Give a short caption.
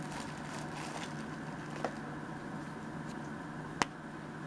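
Paper rustling and sliding as envelope and book-page sheets are handled on a cutting mat, with a few sharp taps and clicks, over a steady low hum.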